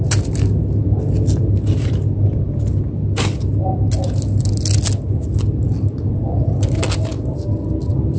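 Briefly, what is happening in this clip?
Scattered sharp clicks and scrapes of cats' paws and claws on a tiled floor as they bat at a beetle, over a steady low hum.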